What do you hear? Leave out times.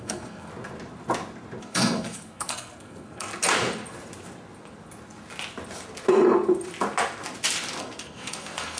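Detachable wheels being taken off a 12-foot aluminum rowboat: irregular metal knocks, clanks and scrapes.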